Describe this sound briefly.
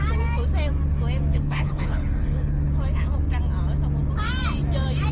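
Steady low engine drone of a water bus, heard inside its passenger cabin, with conversation going on over it.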